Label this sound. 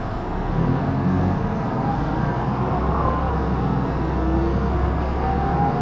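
bus engine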